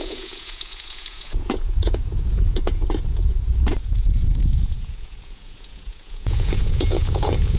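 Shallots, garlic and chopped onion sizzling in hot oil in an aluminium kadai, with a perforated metal ladle scraping and knocking against the pan as they are stirred. The stirring eases off briefly a little past halfway, then picks up again.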